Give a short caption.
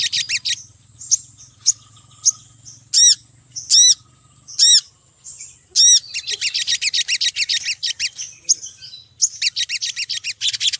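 Female olive-backed sunbird calling to attract males.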